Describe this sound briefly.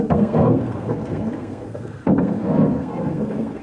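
A few sharp knocks and bumps in a small aluminium boat, over wind rushing on the microphone.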